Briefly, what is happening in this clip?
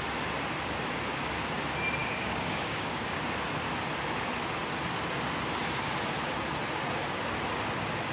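Steady city street traffic noise, dominated by the running engines of double-decker buses, with a low engine hum under an even roar.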